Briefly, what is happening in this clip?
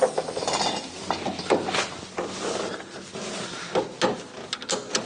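Hydraulic hose coupler being screwed onto a 10-ton hydraulic ram: scattered small metallic clicks and rattles.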